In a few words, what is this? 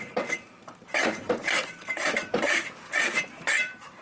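scraper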